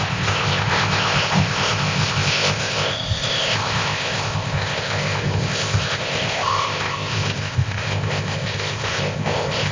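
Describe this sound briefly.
Several compact cars' engines running hard together in a mini demolition derby, their pitch repeatedly rising and falling as the drivers rev and back off.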